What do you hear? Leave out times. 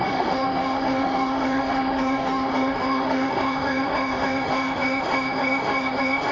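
Large flatbed laser cutting machine running while it cuts acrylic: a loud, steady mechanical hum and whir.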